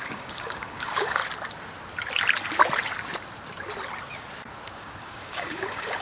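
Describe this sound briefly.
Footsteps sloshing and squelching through shallow marsh water and mud, in four separate bouts.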